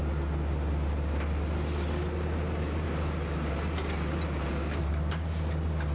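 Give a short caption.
Excavator diesel engine running steadily while its hydraulic grab-and-shear attachment picks up and drops scrap metal.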